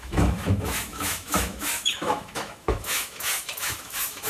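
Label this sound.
spray bottle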